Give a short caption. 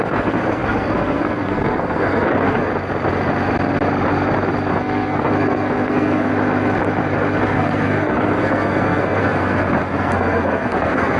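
A vehicle engine running.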